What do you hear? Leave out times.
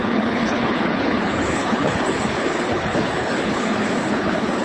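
Distant jet airliner engines on the runway: a steady rushing rumble with a faint low hum.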